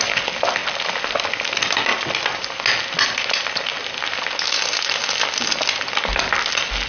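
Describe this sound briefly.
A giant jianbing pancake frying in hot oil on a large iron griddle.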